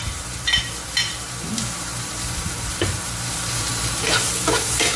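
Carrot strips sizzling as they drop into a hot frying pan of sautéed onion, garlic and ginger. In the first second and a half a metal spoon clinks a few times against a ceramic plate as the strips are scraped off it. Near the end the spoon scrapes and stirs in the pan.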